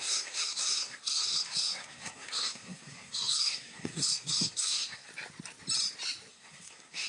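Jack Russell terrier panting hard in quick breaths, about three a second, with a few short low sounds about halfway through; the breathing fades near the end.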